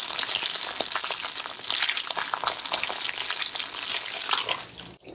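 Close-up crinkling and crackling as a plush Disney Baby Mickey Mouse teether blanket is squeezed and rubbed in the hands for an ASMR effect. It is a dense run of fine crackles that dies away about four and a half seconds in.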